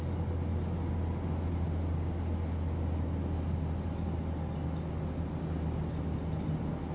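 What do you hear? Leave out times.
Cabin sound of a 2007 New Flyer D60LFR articulated diesel bus under way: its Cummins ISM inline-six engine runs with a steady low drone under road and body noise.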